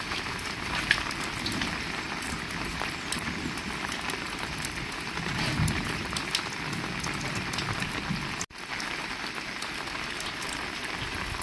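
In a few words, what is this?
rain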